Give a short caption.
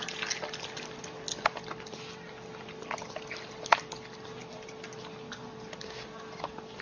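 Raccoon chewing grapes.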